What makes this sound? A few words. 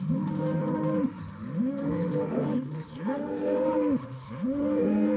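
cow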